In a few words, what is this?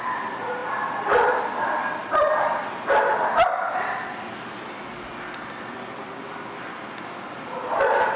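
dog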